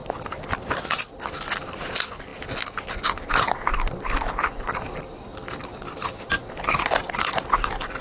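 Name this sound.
dog chewing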